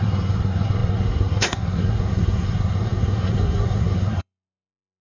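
Idling truck engine, a steady low hum, with one sharp snap of a bow being shot about one and a half seconds in. The sound then cuts out abruptly to silence about a second before the end.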